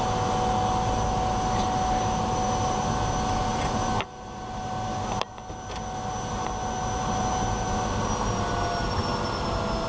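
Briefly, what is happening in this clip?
De Havilland DHC-3 Otter floatplane's engine and propeller running at low taxi power, a steady drone with a high whine.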